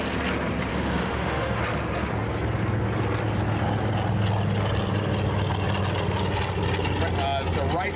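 Grumman TBM Avenger flying past, its 14-cylinder Wright R-2600 radial engine and propeller giving a steady, deep drone that swells slightly in the middle.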